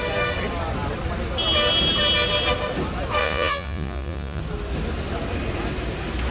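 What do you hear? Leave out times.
Vehicle horns tooting several times over steady traffic rumble and voices.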